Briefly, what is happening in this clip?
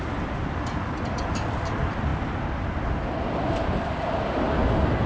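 Outdoor background noise: a fluctuating low rumble of wind on the microphone and passing traffic, with a few faint light clicks.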